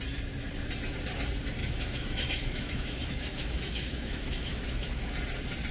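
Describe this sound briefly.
Steady road and engine rumble heard from inside a moving car.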